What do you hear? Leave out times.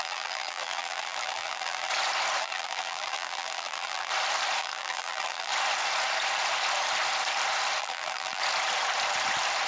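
Small solar fountain spraying water that splashes steadily back onto the water surface, an even patter of falling droplets. A faint steady tone runs underneath.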